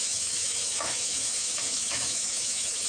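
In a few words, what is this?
frying pan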